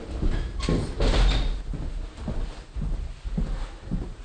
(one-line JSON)
{"title": "mettmann, neanderstrasse, rathaus", "description": "aufnahme im rathaus, morgens, schritte in fluren, türen, stimmen, aufzugfahrt\n- soundmap nrw\nproject: social ambiences/ listen to the people - in & outdoor nearfield recordings", "latitude": "51.25", "longitude": "6.97", "altitude": "135", "timezone": "GMT+1"}